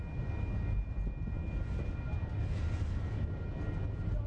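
Enclosed autorack freight cars rolling past at close range: a steady rumble of steel wheels on the rails.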